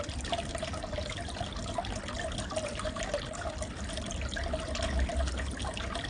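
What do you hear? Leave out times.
Aquarium water running and trickling steadily, full of small splashes and crackles, over a low hum.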